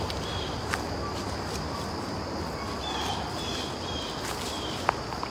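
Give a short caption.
Insects trilling steadily in a woodland, with a short chirping call repeated in runs of three or four. A few sharp snaps of footsteps on the leaf-littered path.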